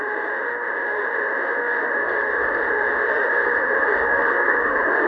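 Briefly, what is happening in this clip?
Japanese 27 MHz AM citizens-band receiver on channel 8 opening up to hiss and static, with steady whistling tones.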